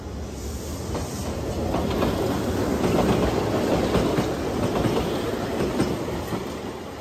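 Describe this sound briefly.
A Keihan 700-series (700形) light-rail train passes close by over the station approach tracks, its wheels clattering over rail joints and points.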